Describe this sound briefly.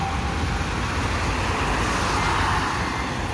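Road traffic.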